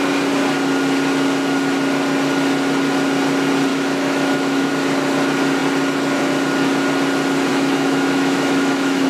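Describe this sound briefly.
Water-well drilling rig running steadily under load, a loud engine hum over the rushing of frothy water and foam gushing out of the borehole.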